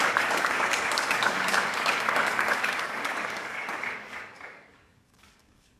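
Audience applauding, the clapping dying away about four and a half seconds in, followed by a few faint clicks.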